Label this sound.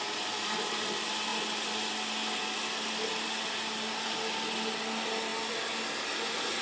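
blender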